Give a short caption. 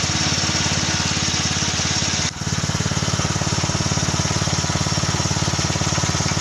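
Motor-driven mincer-type extruder for fish-cracker dough running steadily under load as dough is pressed out through its die.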